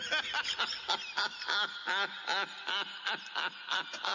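A man's loud, booming laughter, a guffaw: a long even run of 'ha' bursts, about three a second, each falling in pitch.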